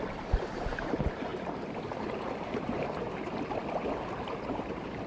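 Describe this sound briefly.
Flowing water rushing steadily.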